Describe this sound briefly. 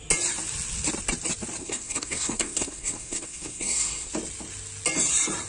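Metal spatula stirring and scraping flattened rice in a metal kadai over a frying sizzle.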